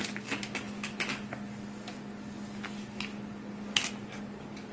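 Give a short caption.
A baby's hands pressing and slapping a computer keyboard.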